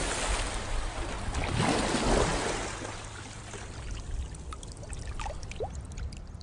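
Water splashing and trickling, swelling again about one and a half seconds in, then fading out, with a few small bubbling plops near the end.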